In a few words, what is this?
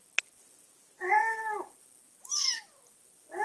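kitten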